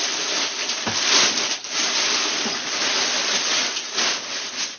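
Cardboard box and its packing rustling and crinkling as hands rummage through it, with a few light knocks.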